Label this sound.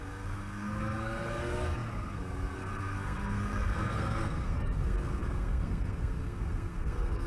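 motorcycle engine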